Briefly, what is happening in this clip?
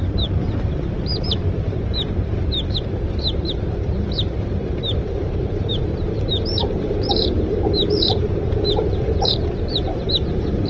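Young chick peeping.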